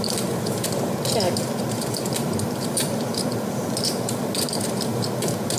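Clay poker chips clicking as a player handles and fiddles with his stacks: small, sharp clicks at an uneven pace throughout, over a faint steady hum.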